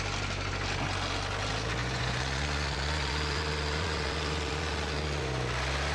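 Off-road jeep's engine running loudly. Its pitch rises about one and a half seconds in, then dips briefly and climbs again near the end.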